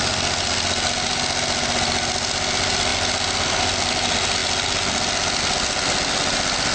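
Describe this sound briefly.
Caterpillar 988 wheel loader's diesel engine running steadily as the loader drives through water and mud.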